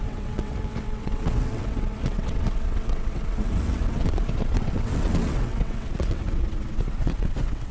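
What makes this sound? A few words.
car engine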